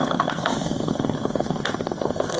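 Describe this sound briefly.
HexBug Nano vibrating toy bug buzzing and rattling as its bristle legs skitter across a wooden tabletop, with a few sharp clicks as it bumps into the Lego brick walls.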